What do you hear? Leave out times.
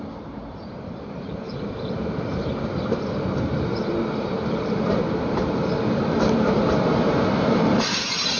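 ÖBB class 1216 Taurus electric locomotive rolling slowly past on the platform track, its rumble growing as it approaches.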